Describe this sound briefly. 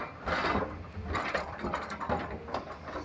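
JCB excavator at work: its diesel engine runs steadily under a string of irregular metallic clanks and scrapes from the bucket and digging.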